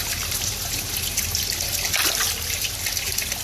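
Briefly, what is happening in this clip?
Steady trickling and splashing of water in a koi pond, from falling water and koi churning at the surface.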